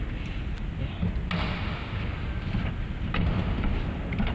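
Sharp knocks and thuds from a Mazda CX-3's tailgate being handled and shut, the loudest thud near the end.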